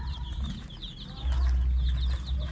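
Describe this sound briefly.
A brooder full of young chicks peeping continuously, with many high, short chirps overlapping.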